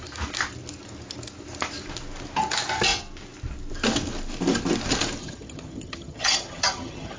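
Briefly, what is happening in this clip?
Irregular metallic clanks, knocks and scrapes from a small steel box wood stove being tended, its door worked and the fire fed.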